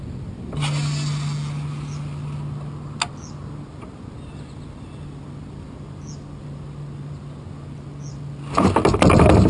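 A burst of loud clattering knocks lasting about a second near the end, from a baitcasting rod and reel being handled in a plastic fishing kayak. Under it runs a steady low hum with a few faint high chirps.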